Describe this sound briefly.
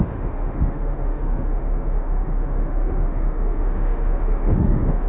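Steady rumble of the passenger ferry Ogasawara Maru under way at sea, heard on its open rear deck.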